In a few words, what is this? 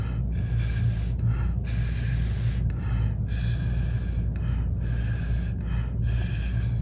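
blowing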